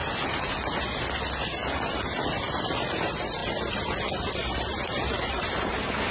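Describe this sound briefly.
A shower of small volcanic rocks and ash thrown out by Mount Etna's eruption, falling onto the ground and roofs: a steady, dense hiss of countless small impacts with scattered sharper ticks, the sound of tephra fall during the eruption.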